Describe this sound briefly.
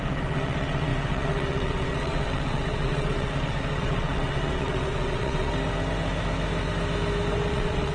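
Truck engine running while the truck rolls across the yard.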